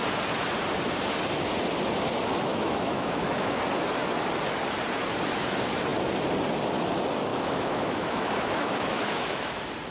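Snowstorm-on-the-beach ambience track: a steady rushing of wind and ocean surf, easing off slightly near the end.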